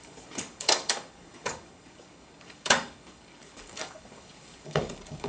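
Irregular clicks and knocks of cookware and utensils being handled, with one sharper knock about two and a half seconds in and a cluster of clatter near the end as a saucepan is taken by its handle.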